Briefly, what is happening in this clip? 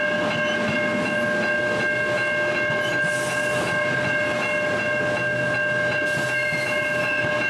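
A grade-crossing bell rings steadily while a New Jersey Transit Arrow III electric multiple-unit train approaches, sounding its horn in the crossing pattern of two long blasts, a short one and a long one.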